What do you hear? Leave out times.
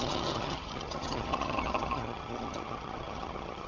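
Valtra N91 tractor's diesel engine running steadily, heard from inside the cab.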